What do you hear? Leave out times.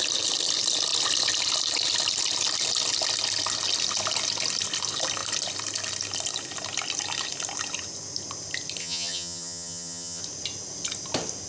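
Hot water poured from a vessel into a pressure cooker of fried rice and tomato masala.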